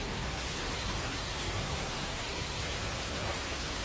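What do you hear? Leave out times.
Steady hiss of light rain, even and unbroken, with a low rumble underneath.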